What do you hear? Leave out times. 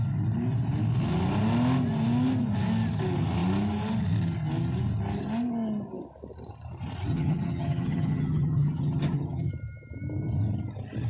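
Compact car engines in a demolition derby, revving hard up and down over and over as the cars push and ram one another in the mud, with brief lulls between bursts.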